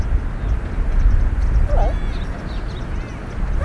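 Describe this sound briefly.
Dogs playing fetch on grass: paw thuds and a couple of sharp knocks close to a ground-level microphone, over a fluctuating low rumble of wind on the mic. Two short, faint calls come late on.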